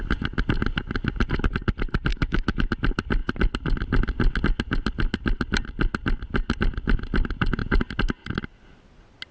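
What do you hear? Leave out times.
Fast rattling and knocking of a GoPro camera in a harness on a running corgi's back, jolted with each stride. A few separate knocks first.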